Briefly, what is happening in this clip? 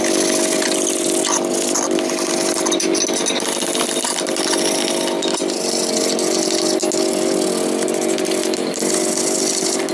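Rusty steel bicycle chainring being scraped and scrubbed by hand: repeated scratching with frequent sharp metallic clicks and clinks over a steady background hum.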